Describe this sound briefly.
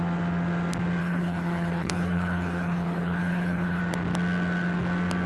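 Speedboat engine running under way, heard from on board: a loud, steady drone that holds one pitch throughout.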